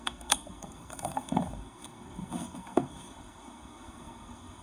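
A Bosch laser level being handled and switched on at a table: a handful of light plastic clicks and knocks.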